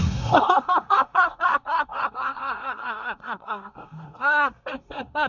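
A person laughing hard in rapid, high-pitched bursts, about four a second. Just before, a John Deere ride-on mower's engine hum and a short crunching burst cut off about half a second in as the mower drops into a hole.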